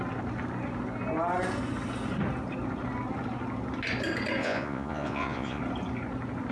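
A glass pasta-sauce jar handled over a stainless steel pot, with a quick cluster of sharp clicks about halfway through as the jar's metal lid is twisted open. A low steady hum runs underneath.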